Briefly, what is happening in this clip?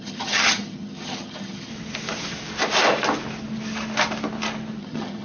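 Large cardboard furniture carton being opened by hand: the flaps and lid panel scrape and rustle in several short bursts. A steady low electrical hum runs underneath.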